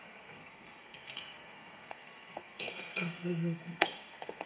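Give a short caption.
Metal fork clinking and scraping against a ceramic plate of food: a few sharp, separate clinks.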